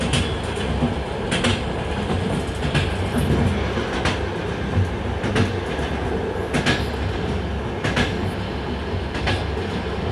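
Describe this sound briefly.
Train running along the track.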